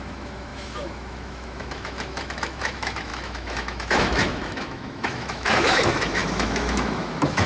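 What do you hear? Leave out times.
Diesel engine of an old 2001 Mack LE garbage truck with an Amrep side loader, running and growing louder as the truck approaches and slows to a stop.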